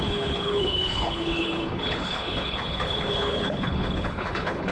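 Long metal spatulas scraping across a giant 50 kg tawa as a big mound of naanchap mixture is stirred. The metal gives off held, high squeals that shift in pitch, and scraping clicks come thicker in the second half. A steady low hum runs underneath.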